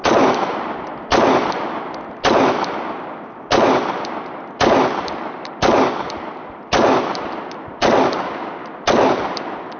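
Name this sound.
pistol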